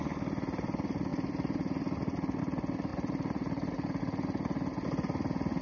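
Small single-cylinder minibike engine idling steadily close by, with a rapid, even putter and no revving.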